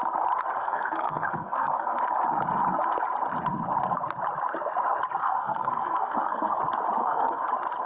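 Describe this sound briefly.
Underwater sound through a camera's waterproof housing on a coral reef.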